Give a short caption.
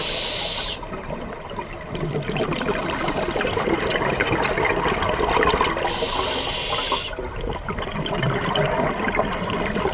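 A scuba diver's regulator breathing underwater.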